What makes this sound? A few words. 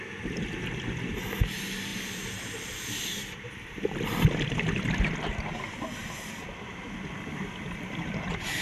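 scuba regulator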